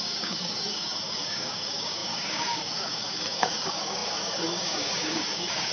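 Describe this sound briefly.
Steady, unbroken high-pitched drone of a chorus of insects, with a few short sharp clicks now and then.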